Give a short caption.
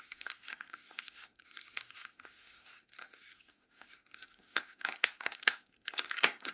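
Soap bar wrappers being crinkled and torn open by hand, in two long stretches of crackling, with a few sharp knocks in between.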